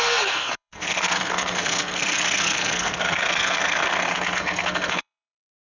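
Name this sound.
spray paint can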